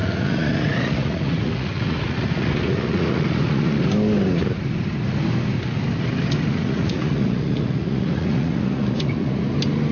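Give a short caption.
Several motorcycle engines idling and revving as riders pull away one after another, the pitch of each rising and falling as it accelerates off.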